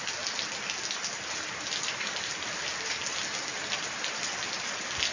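Steady rain falling on roofs and foliage, a constant hiss made of many small drop impacts.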